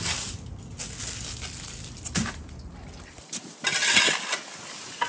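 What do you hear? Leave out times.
Aluminium foil crinkling and rustling as potatoes are wrapped in it by hand.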